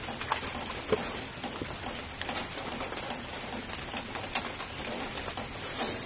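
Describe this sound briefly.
Light rain pattering steadily on the garden.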